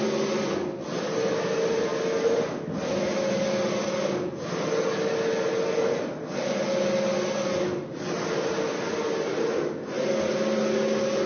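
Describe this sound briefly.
Flat-bed screen printing machine's motor-driven squeegee carriage stroking back and forth across the screen in bi-directional printing.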